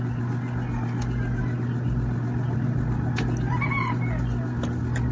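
Steady low hum with a few light handling clicks, and a short, faint chicken call about three and a half seconds in.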